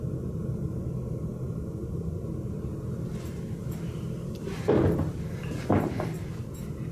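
Two sharp knocks about a second apart, the first louder, each with a short ring, over a steady low hum.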